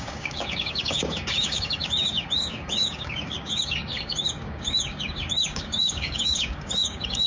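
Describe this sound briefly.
A group of Silkie chicks peeping continuously, many short high peeps overlapping one another.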